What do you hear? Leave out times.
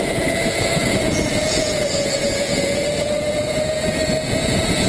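Go-kart heard from on board at racing speed.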